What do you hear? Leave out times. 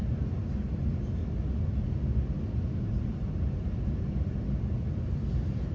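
Steady low rumble heard inside the passenger saloon of a Class 350 Desiro electric multiple unit.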